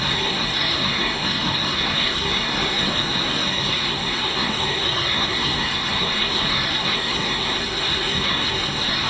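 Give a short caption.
Steady electrical hum and hiss with a high, unchanging whine, holding level throughout with no distinct events.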